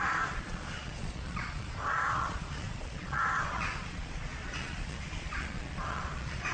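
Short calls from an animal, repeated every second or two: four louder ones and several fainter ones in between, over a steady low rumble.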